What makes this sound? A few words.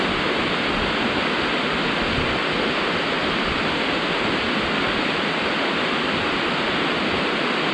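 stream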